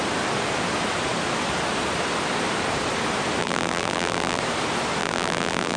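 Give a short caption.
Small river waterfall pouring over rocks, a steady, even rush of water.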